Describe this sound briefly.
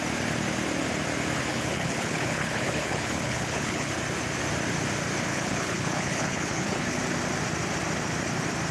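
A Lockheed P2V Neptune airtanker's Wright R-3350 radial piston engine running steadily just after start-up, its four-blade propeller turning.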